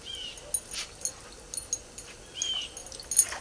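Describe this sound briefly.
Dogs playing rough in snow.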